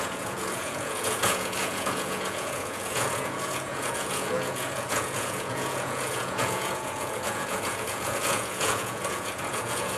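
Jointed wooden pendulum-arm mechanism swinging on its pivots: a steady mechanical whirr with a sharp knock every one to two seconds as the arms swing through.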